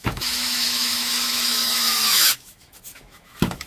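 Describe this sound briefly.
Electric drill-driver running screws into the casing of a Bosch 18V battery pack.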